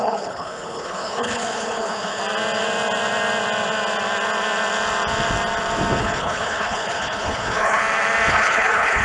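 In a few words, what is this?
drone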